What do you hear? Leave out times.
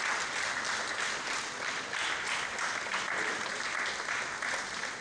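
Audience applauding, many hands clapping at once.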